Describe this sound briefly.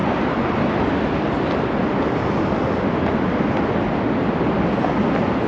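Steady outdoor background noise with no clear single source, broken by a few faint clicks.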